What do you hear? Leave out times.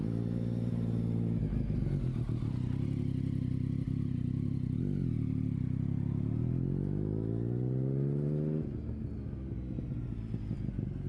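Yamaha MT-09's three-cylinder engine through an Akrapovic Racing Line full exhaust, ridden past repeatedly: the engine note climbs several times as the bike accelerates, drops back at gear changes and falls away as the rider eases off.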